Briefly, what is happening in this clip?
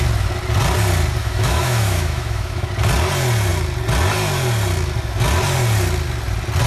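Yamaha MT-07's parallel-twin engine breathing through an SC-Project S1 slip-on muffler.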